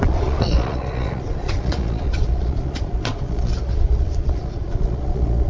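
A deck of tarot cards being shuffled by hand: faint, soft card-on-card clicks, with one sharper tap about three seconds in.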